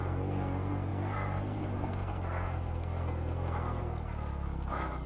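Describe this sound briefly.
Suzuki GS150SE's single-cylinder four-stroke engine running at low speed up a rocky dirt track.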